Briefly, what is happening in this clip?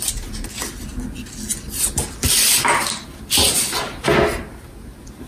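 Die-cut cardstock pieces being handled, folded and pressed down by hand on a tabletop: faint rustling and rubbing of paper.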